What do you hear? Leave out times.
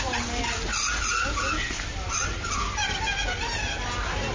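Warehouse-store ambience: indistinct voices of other shoppers over a low steady hum, with scattered light clicks and rattles from a pushed shopping trolley.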